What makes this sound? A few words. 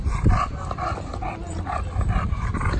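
dog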